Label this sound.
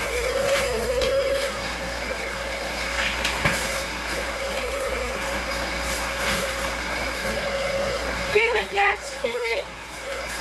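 vacuum cleaner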